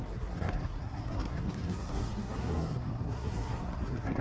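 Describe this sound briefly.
Wind buffeting a helmet camera's microphone while riding a Sur Ron X electric dirt bike along bumpy singletrack, with the knocks and rattles of the bike over the trail; no engine note, as the bike is electric.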